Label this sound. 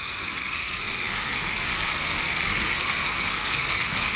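wind noise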